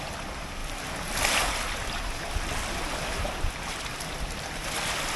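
Wind buffeting the microphone over water at the lake's edge: a steady noisy rumble, with a brief louder rush of hiss about a second in and a single sharp knock past the middle.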